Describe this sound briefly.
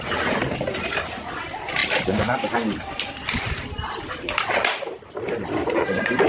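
Stiff plastic water jugs being handled on a wooden table: a scatter of knocks, taps and crackles of plastic against cement and wood.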